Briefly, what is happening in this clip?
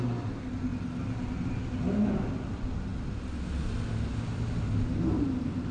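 Several supercar engines running as a line of cars rolls past at low speed, with a few short throttle blips that rise and fall in pitch.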